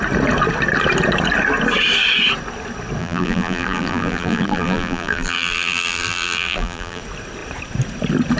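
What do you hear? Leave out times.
Scuba breathing through a demand regulator heard underwater.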